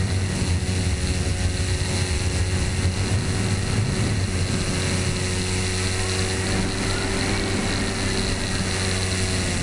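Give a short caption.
Small propeller motor of a radio-controlled model aircraft running steadily at cruising throttle, heard up close from the onboard camera, with a constant hum and rushing air.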